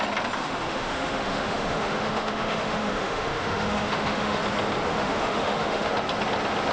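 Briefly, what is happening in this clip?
Heavy diesel earthmoving machinery running at a worksite, a large excavator working as it loads articulated dump trucks, with a constant engine hum throughout.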